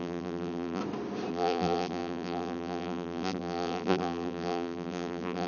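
Handling noise: faint rubbing and light clicks as a hand moves close to the microphone, with a sharper knock about three and a half seconds in, over a steady low hum.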